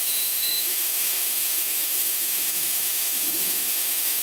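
Pork and vegetables sizzling steadily in a frying pan on an induction cooktop. Two short high beeps come from the cooktop's controls early on, as the heat is lowered.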